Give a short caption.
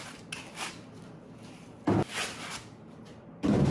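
Unpacking handling noise: foam packing and a fabric laptop sleeve rustling.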